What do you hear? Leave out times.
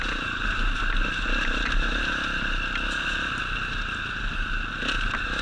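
Enduro dirt bike engine running at a steady, even pitch while riding a rough dirt trail, with scattered sharp knocks and clatter from stones and bumps.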